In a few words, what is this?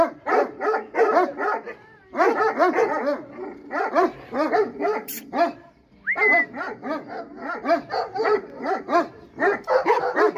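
dog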